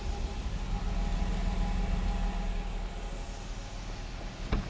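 Steady low rumble, then a single sharp click near the end: the Jeep Wrangler's rear door latch released as the door is pulled open.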